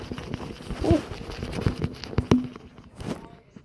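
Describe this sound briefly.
Handling noise from a phone camera being gripped and knocked about: a run of clicks, knocks and rubbing.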